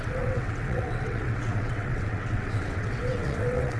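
A dove cooing faintly, a few short low coos, over steady outdoor background noise.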